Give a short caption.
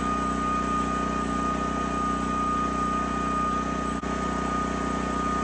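Chinese QH12 mini excavator's engine running steadily just after being started.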